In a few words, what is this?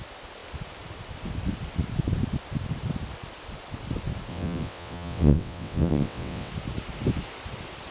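wind noise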